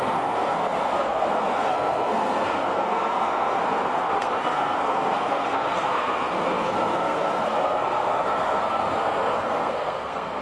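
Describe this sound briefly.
Two LMS Stanier Class 5 'Black Five' 4-6-0 steam locomotives double-heading a passenger train approach.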